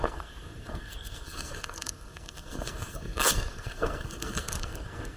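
Footsteps crunching on a gravel road: two steps at the start, a quieter pause, then one sharp, loud crunch about two-thirds of the way in, followed by a couple of softer steps.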